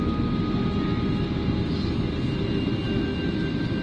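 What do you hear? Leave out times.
Steady drone of an airliner heard from inside the passenger cabin in flight: a dense low rumble of engines and rushing air, with a few faint steady whining tones above it.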